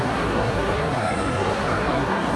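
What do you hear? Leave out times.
Steady indoor ambience of a crowded mall hall, a dense, even hubbub with no distinct events.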